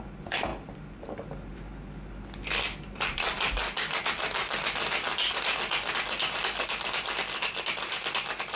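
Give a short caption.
Bar tools clinking: scattered sharp knocks of metal shaker tins, glassware and bottles being set down and handled.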